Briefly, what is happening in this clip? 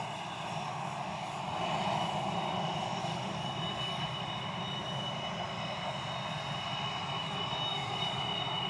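F-22A Raptor's twin F119 turbofan engines running at low power as the jet taxis on the ground: a steady jet rumble with a high turbine whine, growing louder.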